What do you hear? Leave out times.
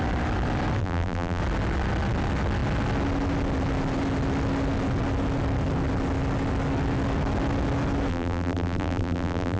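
Kawasaki Ninja 400 parallel-twin engine under way at cruising speed, heard from the rider's seat over heavy wind rumble.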